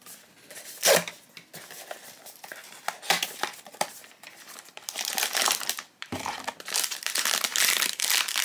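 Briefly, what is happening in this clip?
A cardboard blind box being opened by hand: scattered small clicks and scrapes.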